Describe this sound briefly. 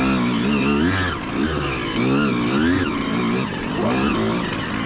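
Two-stroke enduro dirt bike engine being ridden over rough ground.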